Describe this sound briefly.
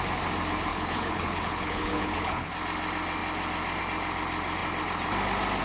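Diesel engine of a shunting truck running steadily while it moves an illuminated tram around the depot yard; its note steps up and down a few times.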